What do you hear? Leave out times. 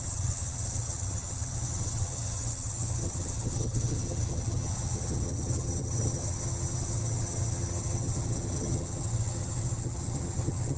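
Airbus A350-900 pushback: a loud, steady machine drone from the airliner and its pushback tug, a deep rumble with a high whine above it, unchanging throughout.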